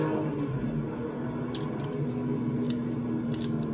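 Light clicks and taps of a small die-cast toy car being handled and turned in the fingers, several in the second half, over a steady low hum.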